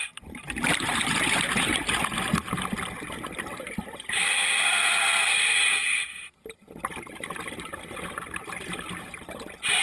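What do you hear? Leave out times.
A scuba diver breathing through a regulator underwater.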